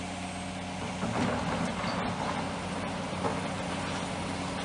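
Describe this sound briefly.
Large diesel engines of a hydraulic excavator and an articulated dump truck running steadily.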